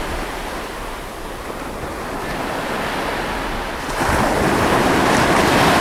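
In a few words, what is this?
rushing noise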